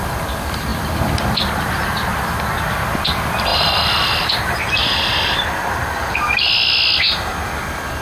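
High buzzy trills from a calling animal, each under a second long, three in a row with a few brief high chirps between them; the third, a little past halfway, is the loudest.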